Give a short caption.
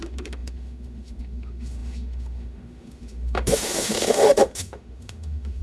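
Hand-tool work on a car: scattered metal clicks and clinks.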